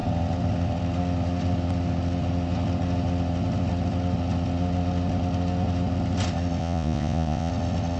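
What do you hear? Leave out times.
Dallara F302 Formula 3 car's four-cylinder racing engine just after starting.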